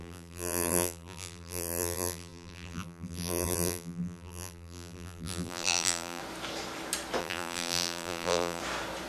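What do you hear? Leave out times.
A person slurping noodles from a bowl of broth: a few drawn-in slurps.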